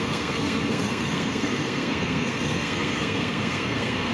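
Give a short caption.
Freight train's tank wagons and covered wagons rolling past at speed: a steady rumble of steel wheels on the rails, with occasional faint clicks.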